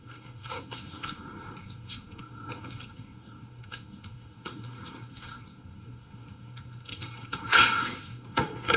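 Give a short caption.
Scattered light clicks and taps of trading cards being handled and set up on plastic Lego stands.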